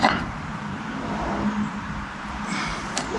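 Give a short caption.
Hand tools working on the metal of a 1936 Farmall F-12 tractor.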